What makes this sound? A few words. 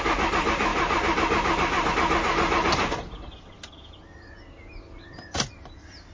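starter motor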